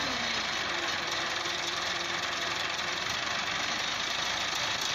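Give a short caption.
IMT 577 tractor's diesel engine working.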